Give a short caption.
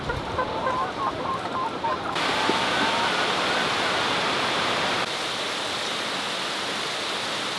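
A large flock of caged brown laying hens clucking and calling over a steady rushing noise. The noise changes level abruptly a few times.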